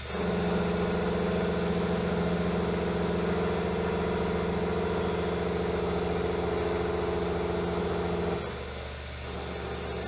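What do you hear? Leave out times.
Metal lathe running steadily while a tool bit turns down a hot-rolled steel crankshaft's main bearing journal. The louder cutting sound.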